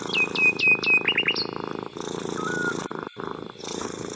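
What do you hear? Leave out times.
Domestic cat purring in a steady, evenly pulsing rumble.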